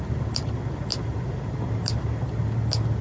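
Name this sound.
scissors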